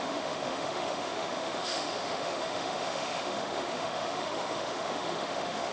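Steady, loud whooshing noise with a constant hum, like a ventilation or air-conditioning unit running. A brief sharp click about one and a half seconds in.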